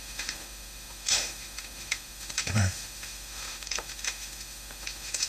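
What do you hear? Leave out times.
Scattered sharp clicks and light knocks of a plastic battery-pack case being handled and pried open.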